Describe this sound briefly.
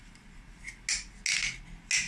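Hard plastic Lego Duplo pieces clicking, knocking and clattering as they are handled.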